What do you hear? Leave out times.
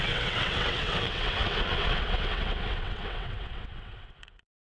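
Passenger train passing at speed: a steady rushing hiss of steel wheels on the rails that grows louder as the coaches go by.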